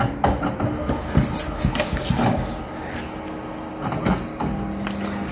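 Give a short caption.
Colour photocopier scanning an original and starting to print a copy: a run of mechanical clicks and clatter.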